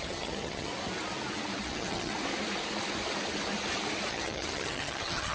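A small stream running and trickling over rocks, a steady wash that grows slightly louder toward the end. There is a brief low thump just before the end.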